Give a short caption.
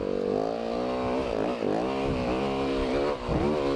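Dirt bike engine revving up and down over and over as it climbs a steep hill under load, with a few knocks.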